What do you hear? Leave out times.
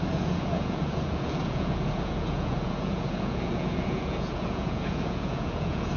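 Vehicle engine and road noise heard from inside a slowly moving vehicle: a steady low rumble that rises and falls a little with no sharp events.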